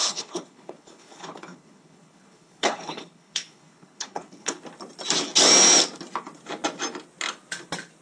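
Cordless drill-driver running in two short bursts, one briefly at the start and another about five and a half seconds in, backing out screws from the mower's plastic wheel-housing plates. Between the bursts come scattered clicks and clinks of screws and plastic parts being handled.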